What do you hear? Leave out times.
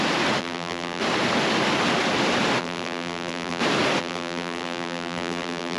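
Steady rushing of water falling down a cascade of the Ripaljka waterfall on the Gradašnica river.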